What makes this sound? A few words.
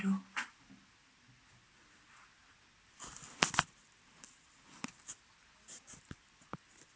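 voice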